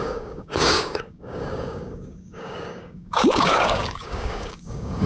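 Irregular bursts of splashing water as a Murray cod is released by hand and kicks away, the loudest splashes about one and three seconds in.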